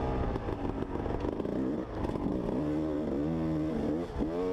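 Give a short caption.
Two-stroke dirt bike engine revving up and down as the throttle is rolled on and off while riding a trail.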